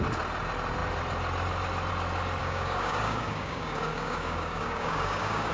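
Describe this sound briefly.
1995 Ford school bus engine idling steadily.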